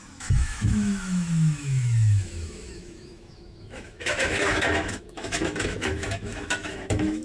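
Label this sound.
rotary tool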